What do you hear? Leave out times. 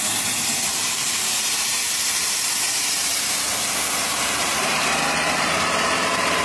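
Heavy diesel engine of quarry machinery running steadily with a low drone.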